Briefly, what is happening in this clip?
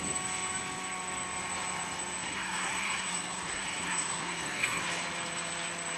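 Slow-moving ballast train rolling past: a steady engine drone over the rumble of the wagons on the rails, with a few faint clicks.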